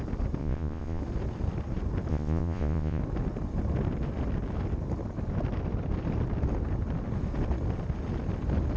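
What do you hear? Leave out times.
Wind rushing over the microphone of a camera riding along on a moving road bicycle: a steady, loud, low rumble of buffeting.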